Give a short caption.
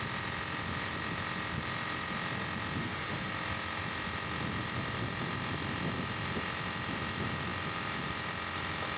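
Gravity-feed paint spray gun hissing as it sprays, over the steady running of an air compressor.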